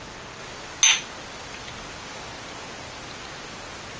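A single sharp clink of glass about a second in, with a brief high ring.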